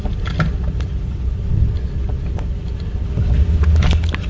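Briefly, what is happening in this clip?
Small parts of an electric chain-sharpening grinder clicking and knocking as they are handled and fitted back into its open plastic housing during reassembly, over a low steady hum.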